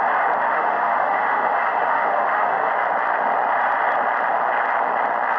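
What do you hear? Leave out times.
Tecsun PL-680 shortwave receiver in lower-sideband mode giving steady static hiss while being tuned up the 40-meter amateur band.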